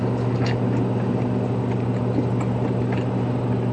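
A person chewing food with their mouth closed: faint soft mouth clicks over a steady low electrical hum.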